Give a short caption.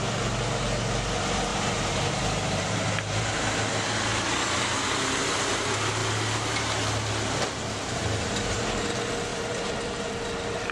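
A fire engine's motor rumbles as the rig pulls away.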